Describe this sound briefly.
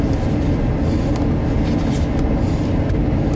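Steady hum and rush inside a car's cabin, the engine idling with the air conditioning running.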